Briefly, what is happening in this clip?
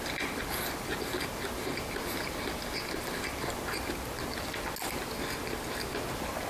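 A person chewing a mouthful of crispy fried chicken: soft, faint crunching clicks.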